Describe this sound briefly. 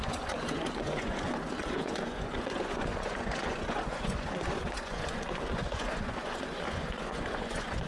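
Mountain bike ridden over rocky, gravelly trail: the tyres crunch on loose stones and the bike rattles, with frequent sharp knocks.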